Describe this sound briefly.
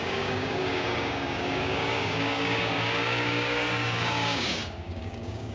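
A drag car's 440 big-block V8 running at full throttle down a drag strip, rising in pitch through the gear changes.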